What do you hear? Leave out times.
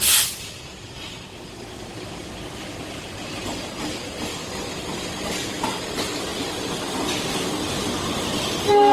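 CC 206 diesel-electric locomotive running as it shunts past, with a steady engine rumble.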